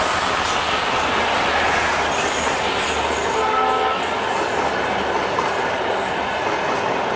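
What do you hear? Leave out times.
Passenger train running past at speed: the diesel locomotive's engine hum fades as it goes by, leaving the loud, steady rush and rumble of the coaches' wheels on the rails.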